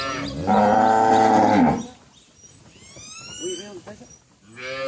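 Young cattle mooing: one long, loud moo about a second in, lasting about a second, and another moo starting near the end.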